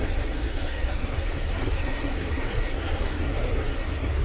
carro, beach, seaside
At the beach in the early morning. The sound of the sea waves, seagulls and the sonorous drum of big garbage cans that are emptied in this early daytime.
international ambiences and scapes and holiday sound postcards
Martigues, France